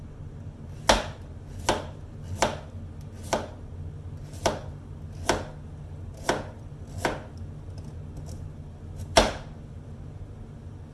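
Knife chopping on a cutting board: about ten single, unhurried strokes, roughly one a second, the last one the loudest, over a steady low hum.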